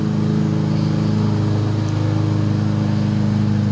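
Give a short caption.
Quadcopter drone's propellers humming steadily in flight, a low droning tone whose pitch drifts slightly and swells now and then as the drone manoeuvres.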